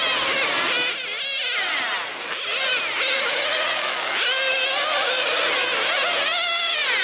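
Several nitro RC sedans' small two-stroke glow-fuel engines racing together, a high-pitched whine that repeatedly rises and falls in pitch as the engines rev up and back off. It is briefly quieter about one and a half seconds in.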